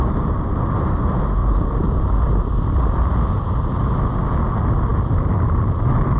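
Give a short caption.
Steady, loud wind rumble on the microphone over small waves washing up a sandy beach.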